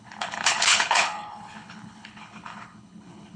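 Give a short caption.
A spring-powered toy AK-47 clicks and clatters.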